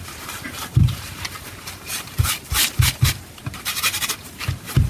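Hands pressing and rubbing a glued paper cutout flat onto a journal page with a tissue: soft paper rustling and rubbing, with several dull knocks against the table.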